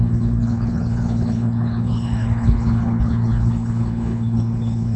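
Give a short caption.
Twin brushless electric motors with 9-inch propellers on an RC plane, droning steadily in flight.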